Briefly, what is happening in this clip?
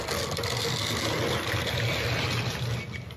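HO scale model freight train running along the track, a steady mechanical whir of its motor and wheels.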